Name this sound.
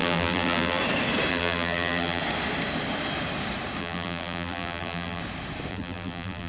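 freight train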